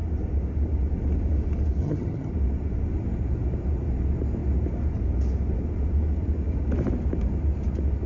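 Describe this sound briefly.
A vehicle driving on a gravel road: a steady, deep rumble of engine and tyres.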